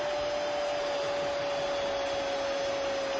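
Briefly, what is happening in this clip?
A football commentator's long drawn-out goal cry, one held note that sags slightly in pitch, over the steady roar of a stadium crowd cheering a goal.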